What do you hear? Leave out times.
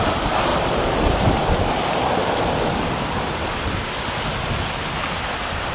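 Sea waves breaking and washing through gaps between coastal rocks, swelling louder a few times as sets come in, with wind buffeting the microphone.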